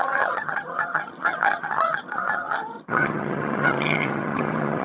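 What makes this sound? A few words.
birds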